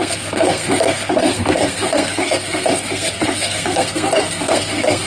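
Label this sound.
ladle stirring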